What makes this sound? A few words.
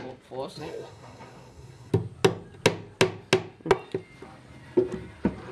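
hammer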